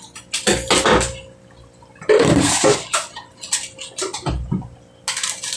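Kitchen utensils and cookware clattering in a few separate short bursts, such as a spoon knocking against a dish or pot while seasoning is readied.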